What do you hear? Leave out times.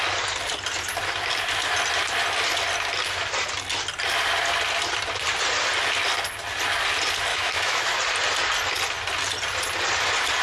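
Automatic 9mm brass case sorter running: a steady metallic rattle and clinking of brass cases being fed through the machine and dropped into its sorting bins.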